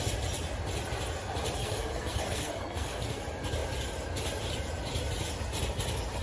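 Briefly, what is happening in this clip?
A long freight train of high-sided open wagons passing close by.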